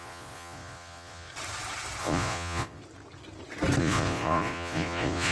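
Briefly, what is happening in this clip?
Garlic and ginger paste sizzling in hot oil in a karahi while a spoon stirs and scrapes against the pan. Later, chicken pieces fry and are stirred, with sharp clicks and scrapes of the spoon.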